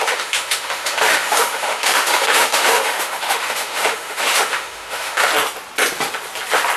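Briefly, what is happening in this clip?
Black plastic bubble mailer being torn open and handled, a quick irregular run of rips and plastic rustling.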